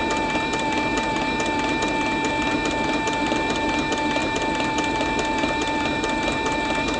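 Cowboy CB4500 heavy-duty leather harness stitcher sewing through a double layer of leather: a steady motor whine under even, rapid ticking of the needle and shuttle mechanism.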